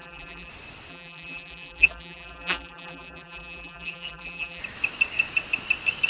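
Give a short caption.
Male tree frogs giving advertisement calls to females.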